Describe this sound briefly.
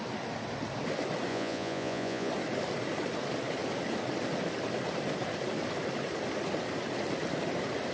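Small rocky forest stream rushing and splashing over boulders in a steady wash of water.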